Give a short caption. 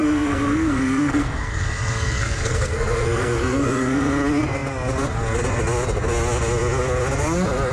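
Honda CR250 two-stroke single-cylinder motocross engine heard from on the bike, its pitch climbing and dropping again and again as the rider accelerates and backs off around a dirt track.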